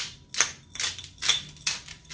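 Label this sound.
pepper grinder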